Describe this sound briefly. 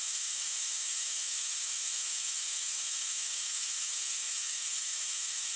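Compressed air hissing steadily out of an air-compressor tank through an opened valve, bleeding the pressure down.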